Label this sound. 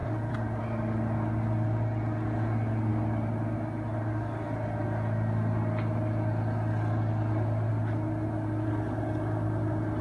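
screen motor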